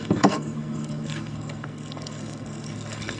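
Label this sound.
knife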